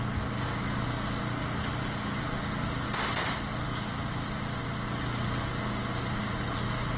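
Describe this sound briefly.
Steady hum and rush of a commercial kitchen exhaust hood fan running.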